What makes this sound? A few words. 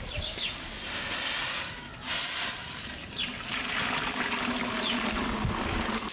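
water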